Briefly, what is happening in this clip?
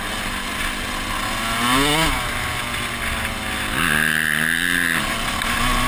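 Kawasaki KX125 two-stroke dirt bike engine, its pitch climbing and falling again and again as it is throttled up and eased off, with wind rushing over the helmet camera's microphone.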